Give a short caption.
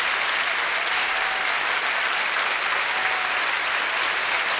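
Audience applauding steadily.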